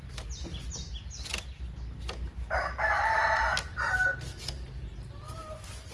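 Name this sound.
rooster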